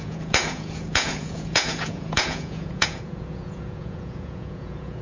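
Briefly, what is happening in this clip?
Hand hammer forging a red-hot steel farmer's knife blade, cut from a disc plough, on an anvil.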